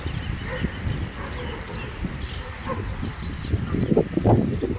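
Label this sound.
wind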